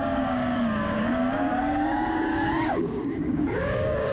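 FPV quadcopter's brushless motors and propellers whining, the pitch rising and falling with the throttle. About three seconds in the pitch climbs, then the throttle is chopped and the whine drops away for a moment before the motors spool back up. Wind rumbles on the drone-mounted camera underneath.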